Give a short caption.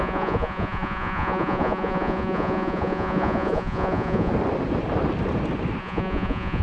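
Wind buffeting the microphone over steady tyre and road noise from an electric scooter ridden at speed on a paved road.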